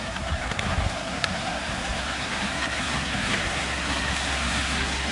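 Chevrolet Avalanche pickup towing an enclosed cargo trailer driving past on a rocky dirt road: engine running with a steady low rumble and tyres rolling over dirt and stones, with some wind on the microphone.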